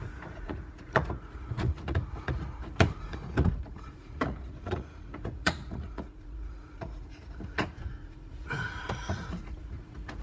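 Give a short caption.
Plastic dashboard trim beside the steering column being pried loose with a plastic trim tool: scattered sharp clicks and knocks from the tight retaining clips and panel.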